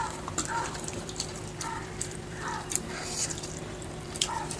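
Wet eating sounds: chewing and lip smacks, with soft squishes and small clicks as fingers work through a curried fish head and rice. The sounds come in short, irregular bursts.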